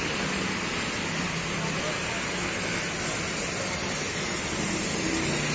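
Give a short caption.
Diesel engine of a stopped Royal Safari coach bus idling at the kerb, a steady low drone.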